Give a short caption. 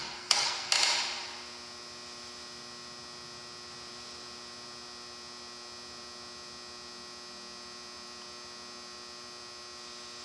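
A steady electrical hum made of several constant tones.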